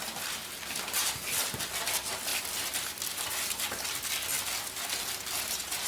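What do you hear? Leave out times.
Doberman puppies suckling from their mother: a dense, irregular run of small clicking, smacking sounds.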